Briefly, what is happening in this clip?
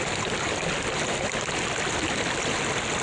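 Shallow river water running over a rocky bed, a steady rush of flowing water with many small splashes and trickles.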